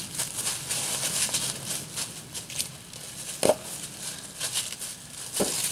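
Rake scraping through dry fallen leaves in repeated strokes, a crisp rustling and scratching, with two brief louder sounds about three and a half and five and a half seconds in.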